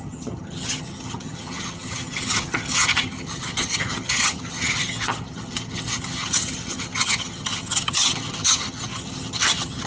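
Old book-page paper being torn by hand in short, irregular rips, with paper crinkling between them.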